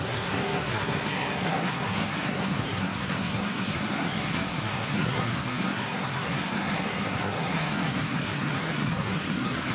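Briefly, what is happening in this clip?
Sonalika DI-50 RX Supreme tractor's diesel engine running steadily as the tractor drives through a flooded, muddy paddy field.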